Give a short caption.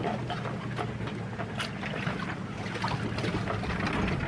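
Scattered knocks and clatters of gear being handled on a sailboat's stern.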